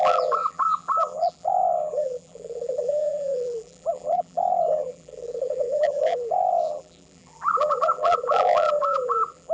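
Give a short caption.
A dove-call lure recording mixing spotted dove, zebra dove and ringneck dove.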